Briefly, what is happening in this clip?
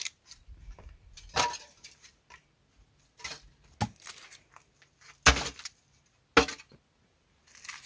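Thin dry wooden slats being split apart by hand and laid into a clay tandoor pit: irregular cracking, splintering and clattering of wood.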